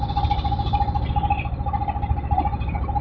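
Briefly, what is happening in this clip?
Boat engine running steadily, with a rapid low pulse and a steady hum, over water splashing and rushing along the hull.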